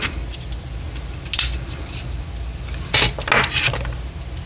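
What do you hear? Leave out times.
A few sharp plastic clicks and taps as a small screwdriver prises at the snap tabs of a MINI Cooper R50 climate control panel's plastic housing.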